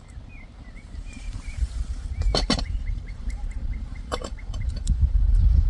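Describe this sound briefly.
A blackened metal kettle being handled over a campfire.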